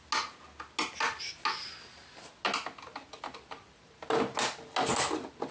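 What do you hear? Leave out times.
Irregular clicks and knocks of hard plastic as the TV's back cover is worked and pried loose by hand.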